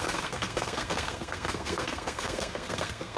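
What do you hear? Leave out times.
Rain pattering on the fabric of a clear tent: a dense, irregular patter of small sharp drop ticks.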